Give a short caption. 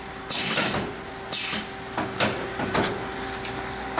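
Multi-lane bag-forming and sealing packaging machine running through its cycles.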